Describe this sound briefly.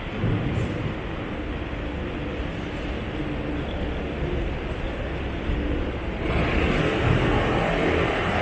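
City street traffic.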